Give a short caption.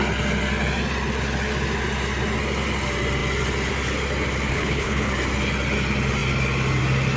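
Diesel engine of a Caterpillar E120B tracked excavator running steadily, with a whine that rises and falls as it works.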